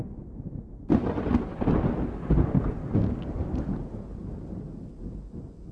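A thunderclap cracks about a second in and rumbles away over the next few seconds, over steady rain.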